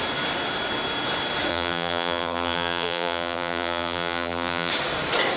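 Steady hissing hum of car assembly-line machinery on a factory floor, with one sharp knock about five seconds in.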